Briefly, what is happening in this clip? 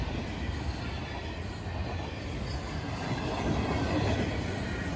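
Florida East Coast freight train's hopper cars and autoracks rolling past at close range.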